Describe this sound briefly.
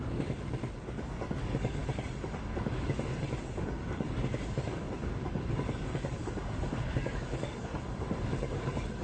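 A train passing close by at speed, a continuous loud rumble with wheels clattering over rail joints in a steady repeating rhythm.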